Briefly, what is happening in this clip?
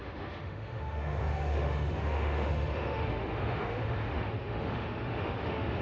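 Jet engine roar from a formation of military jet fighters making a low pass, loud and continuous.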